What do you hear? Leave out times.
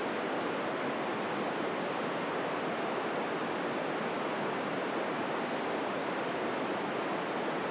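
Steady FM radio static: a 2-metre receiver tuned to the ISS SSTV downlink on 145.800 MHz hissing with its squelch open and no SSTV tones coming through.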